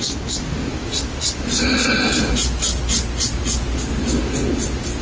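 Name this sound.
safety razor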